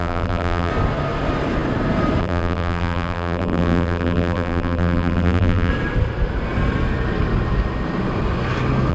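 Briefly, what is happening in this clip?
Open-top double-decker bus driving along a town street, its engine running steadily under road noise as heard from the upper deck.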